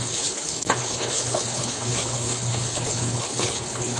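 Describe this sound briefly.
Garlic, onion and ginger sizzling in hot oil in a stainless steel pot, stirred with a wooden spatula that clicks and scrapes against the metal.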